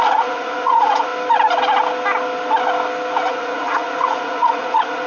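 Short, high metal squeaks repeating about twice a second from a flywheel puller being threaded and turned by hand on the engine's flywheel hub, over a steady hum.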